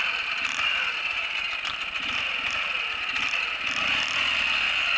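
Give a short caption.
Ural 750 sidecar motorcycle's air-cooled flat-twin engine running under way. Its pitch rises and falls a few times as it speeds up and slows.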